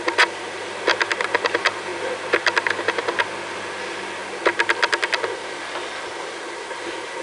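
Quick light clicks in four short runs, several clicks to each run, over faint room hiss.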